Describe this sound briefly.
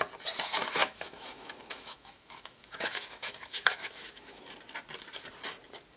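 Small curved nail scissors snipping through thin card in a quick, irregular run of crisp snips, with the card rustling against the blades and fingers as it is turned.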